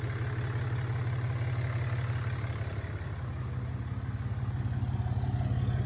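6.7 Cummins turbo-diesel inline-six idling steadily on its first run after a timing case gasket replacement, sounding healthy. It grows louder near the end as the exhaust tailpipe comes close.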